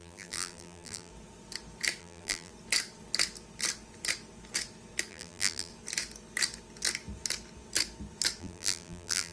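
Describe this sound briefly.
Pepper mill grinding peppercorns onto raw meat.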